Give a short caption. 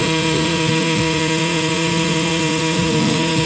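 Xion pen rotary tattoo machine running steadily while the needle lines the tattoo, a constant motor hum that holds one pitch.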